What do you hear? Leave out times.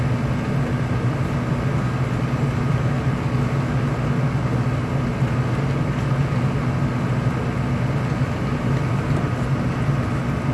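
Model train rolling past: the steady low hum and rolling of a string of model tank cars on track, with no change in pace.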